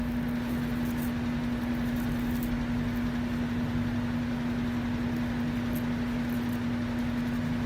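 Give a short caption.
A steady low hum runs throughout. Over it come faint, scattered light clinks and rustles of thin metal jewelry chains being handled and untangled by hand.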